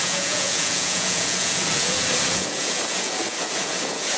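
C11 steam locomotive standing and venting steam: a loud, steady hiss that eases a little about two and a half seconds in, over a low steady hum.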